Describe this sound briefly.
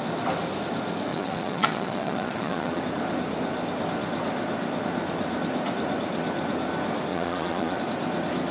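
Steady running hum of a Nankai commuter train standing at a station platform with its doors open, its on-board equipment running.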